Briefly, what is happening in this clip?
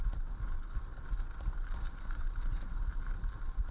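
Mountain bike riding a rough, frozen, snowy forest track, with heavy wind buffeting on the handlebar camera's microphone and the rattle of the bike.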